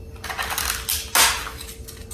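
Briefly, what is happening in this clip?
A toasted sesame rice cracker (bánh tráng) being broken by hand.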